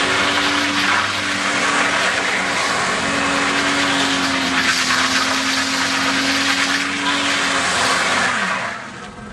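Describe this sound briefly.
Nissan Skyline R31's straight-six engine held at high revs during a burnout, with the rear tyres spinning and squealing.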